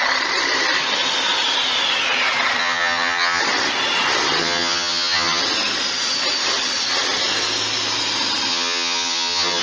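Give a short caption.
Scania 113 truck's 11-litre six-cylinder diesel engine running steadily, with a high whistle that rises and falls several times.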